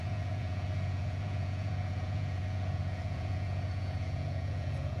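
Fishing boat's inboard engine running steadily under way: a loud, even drone with a fast, regular pulse.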